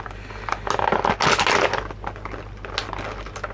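Clear plastic packaging crinkling as it is handled and pulled apart. The rustle is loudest in a burst about half a second in, followed by scattered sharp clicks and crackles.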